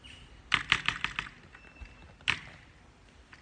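Keystrokes on a computer keyboard: a quick run of about six keys, then a single louder keystroke.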